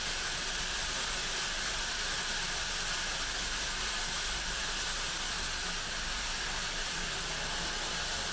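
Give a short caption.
Steady hiss of an automatic car wash's water spray on the windshield and body, heard from inside the car over a low machine rumble.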